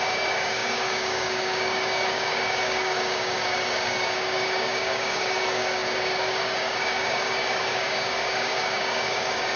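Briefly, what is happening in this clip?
Woodshop power tools working boards.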